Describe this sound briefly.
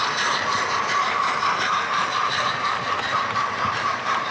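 Model trains running on a model railway: a steady whine from the small electric motors and gearing, with a fast, even clicking from wheels running over the track.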